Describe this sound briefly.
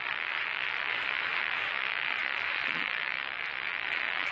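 Hall full of delegates applauding.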